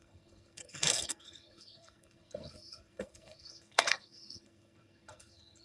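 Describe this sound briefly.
Pigeons pecking grain off hard bare ground: scattered soft clicks and taps, quiet overall.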